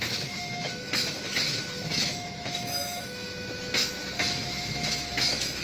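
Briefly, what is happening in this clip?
Argo Bromo Anggrek express passenger coaches passing a level crossing, the wheels clacking over rail joints.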